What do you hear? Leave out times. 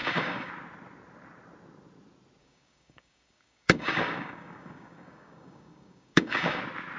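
Three rifle shots fired across an open field.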